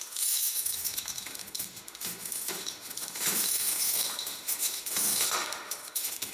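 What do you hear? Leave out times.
A bunch of metal keys jangling and clinking as they are handled, in repeated metallic chinks that come and go.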